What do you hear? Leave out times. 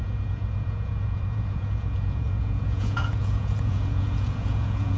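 TasRail TR-class diesel locomotive approaching, its low engine rumble growing steadily louder as it nears.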